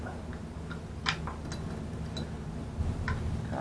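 Light clicks and taps of a small hinged metal tin being handled and opened, a few scattered ticks over a few seconds. Under them runs a low steady rumble of a truck delivering a dumpster.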